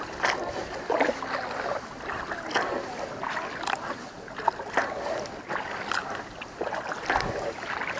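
Kayak paddle strokes splashing in the water, about one a second, with water lapping at the kayak's hull.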